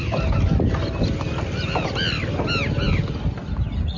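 Birds calling over and over in short rising-and-falling calls, busiest in the second half, with footsteps thudding on the wooden planks of a footbridge, most noticeable in the first second.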